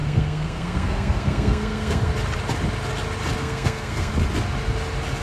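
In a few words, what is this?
truck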